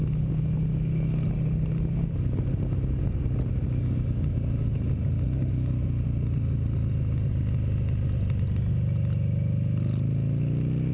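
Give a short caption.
Motorcycle engine at speed, heard from a camera on the handlebars over steady wind rush.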